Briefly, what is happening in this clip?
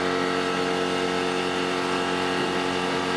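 A click.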